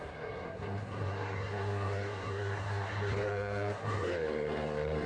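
A passing vehicle's engine droning, growing louder, then dropping in pitch about four seconds in as it goes by.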